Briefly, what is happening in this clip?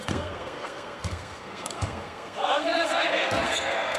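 A basketball bouncing on a hardwood court, with players' voices throughout.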